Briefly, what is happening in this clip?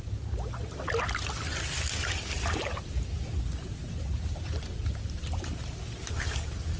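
Water splashing and streaming off a wet cast net as it is lifted from a river and gathered by hand, over a steady low rumble.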